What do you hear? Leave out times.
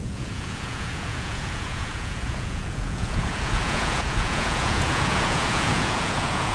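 Anak Krakatau erupting.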